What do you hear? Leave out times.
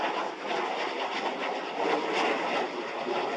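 F-22 Raptor jet flying low overhead with its landing gear down, its twin turbofans making a loud, steady rush with a high whine that slides down in pitch as it passes.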